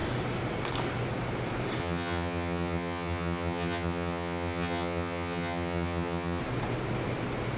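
Computer mouse clicking about five times, roughly a second apart, over a steady low hum.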